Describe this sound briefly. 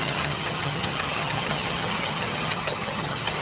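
Miniature railway passenger carriages rolling past on the track.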